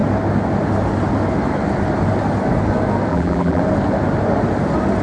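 Steady outdoor riverside city noise with a constant low engine hum from traffic and boats on the river.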